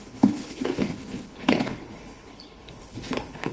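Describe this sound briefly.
Cardboard box and packaging being handled and opened on a table.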